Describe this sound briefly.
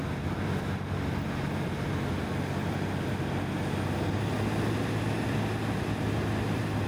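Off-road 4x4's engine running under load while driving over desert sand. Its pitch climbs and falls back a few times as it revs, over a steady rushing noise.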